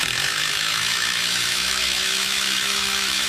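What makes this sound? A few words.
power tool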